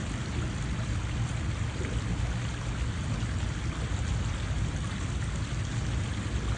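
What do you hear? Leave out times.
Water running in a steady, unbroken flow.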